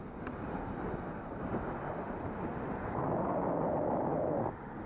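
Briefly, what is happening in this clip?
Wind rushing over the microphone of a moving bicycle.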